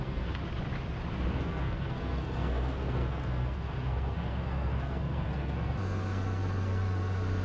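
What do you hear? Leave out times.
Heavy equipment diesel engine running under load with a strong steady hum.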